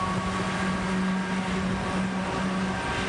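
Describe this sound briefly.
PKP Intercity EP09 electric locomotive and its passenger coaches running past on the rails: a steady rush of wheels on track.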